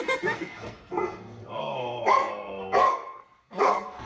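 A dog barking, a quick run of short barks at first and more barks through the rest, one of them longer and drawn out: wary alarm barking at a strange object on the floor.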